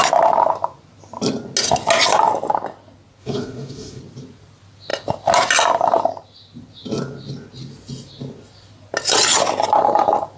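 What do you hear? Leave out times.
A metal spoon scoops soaked chickpeas from an enamel bowl and tips them into an earthenware pot.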